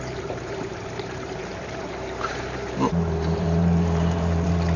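Small boat motor running steadily at low speed; about three seconds in there is a short knock, and the motor then runs louder and steadier at a higher speed.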